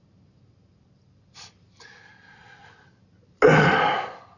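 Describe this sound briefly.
A man's breathing as he cries.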